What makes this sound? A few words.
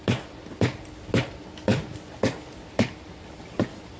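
knocking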